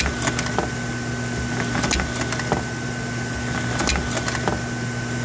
Sound effects > Other mechanisms, engines, machines
A slide projector fan running with changes.